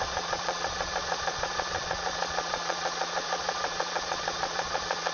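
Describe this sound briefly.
GX CS1-I portable PCP air compressor running under load while filling an air rifle, its pump pulsing rapidly and evenly over the steady hum of its cooling fans; a little bit loud.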